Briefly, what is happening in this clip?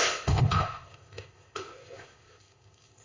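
Handling of a plastic container of desiccated coconut.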